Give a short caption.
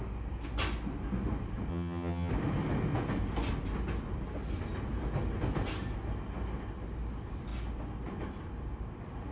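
Loud onboard running noise of a JR E231-0 series commuter train motor car: a steady rumble of wheels, motors and floor, with a few sharp clacks of the wheels over rail joints.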